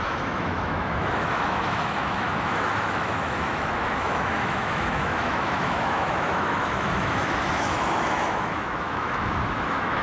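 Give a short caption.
Steady motor and vehicle noise.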